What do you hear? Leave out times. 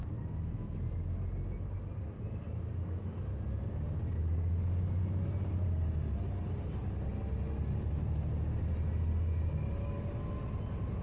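Volvo B7TL double-decker bus heard from the upper deck while under way.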